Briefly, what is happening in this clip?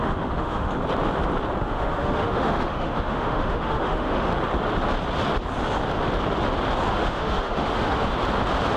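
Wind rushing over the microphone of a camera on a bicycle descending a hill at high speed.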